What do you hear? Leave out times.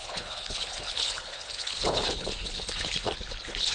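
Water lapping and trickling, with a crackle of many small clicks.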